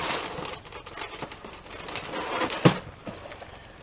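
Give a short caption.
Plastic bag of plastic model-kit sprues crinkling and rustling as it is handled in a cardboard box, with small clicks of the parts shifting.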